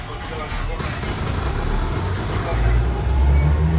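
Nose-suspended (tsurikake) traction motors of a Chikuho Electric Railway 3000-series car growling as it accelerates, the low tone rising in pitch and growing louder over the few seconds.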